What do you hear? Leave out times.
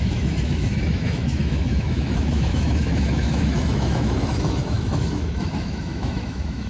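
A freight train of open gondola wagons rolling past: a steady rumble with wheel clicks over the rail joints.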